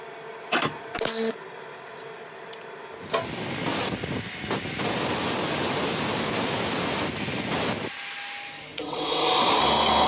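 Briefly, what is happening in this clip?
Light metallic clicks and knocks as a small steel hook is handled in a bench vice, including a quick rattling run of taps.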